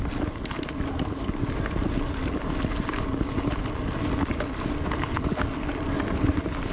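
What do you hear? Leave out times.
Mountain bike riding fast down a dirt forest singletrack: tyres rumbling over dirt and roots, with the bike rattling and knocking over the bumps and wind on the camera microphone.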